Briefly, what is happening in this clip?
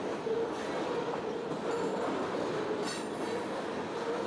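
Loaded covered hopper cars of a freight train rolling past.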